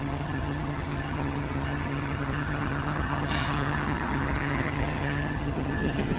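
EMD SD70M-2 diesel locomotive engine running steadily with a low rumble, growing louder near the end, with a brief hiss about three seconds in.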